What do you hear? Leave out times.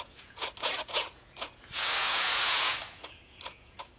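Harbor Freight Central Pneumatic purple HVLP spray gun spraying water on compressed air set to 40 PSI.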